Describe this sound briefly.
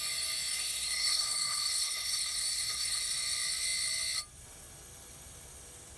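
Bench grinder wheel grinding the cutting-edge bevel on a forged steel scissor blade: a loud hiss with steady whining tones.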